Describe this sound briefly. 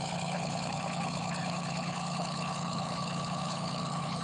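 Drag-race car engines idling at the starting line: a steady, even idle with a thin whine held above it.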